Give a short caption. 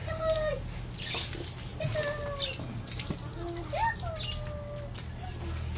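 Water splashing and a garden hose spraying onto a husky puppy's wet coat as it is bathed, with scattered knocks and splashes from handling.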